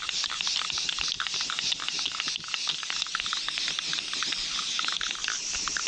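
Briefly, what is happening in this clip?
Aerosol can of Rust-Oleum semi-gloss spray paint hissing as it sprays continuously.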